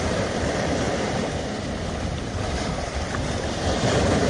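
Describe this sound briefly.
Small sea waves breaking and washing over a rocky shore.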